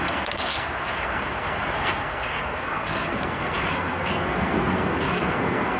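Aerosol spray paint can hissing in short bursts, about seven in all, as a black outline is sprayed onto a wall. A few sharp clicks come about half a second in.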